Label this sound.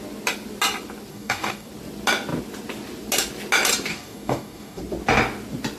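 cooking utensil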